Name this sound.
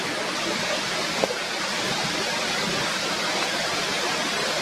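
ambient noise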